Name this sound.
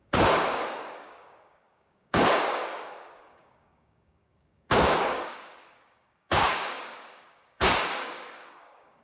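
handgun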